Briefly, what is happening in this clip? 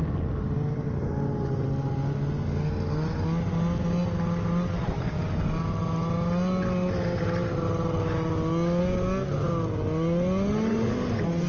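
Snowmobile engine running under load, its pitch rising and falling again and again as the throttle is opened and eased.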